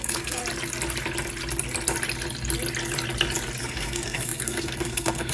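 Electric pet drinking fountain running on its weaker pump setting, its tall stream of water splashing steadily into the bowl, with a faint steady hum underneath.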